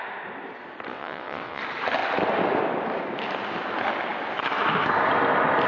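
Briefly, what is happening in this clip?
Ice hockey goalie drill: repeated sharp cracks of pucks and sticks over swells of skate blades scraping the ice, at irregular times.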